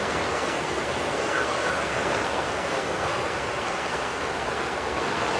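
Atlantic Ocean surf washing onto the beach: a steady rushing noise with no distinct breaks. A few faint short chirps ride over it.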